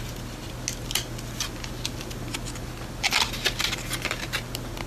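Light clicks and crackles of a Juul pod's plastic blister pack being handled in the hands, with a louder cluster of clicks about three and a half seconds in.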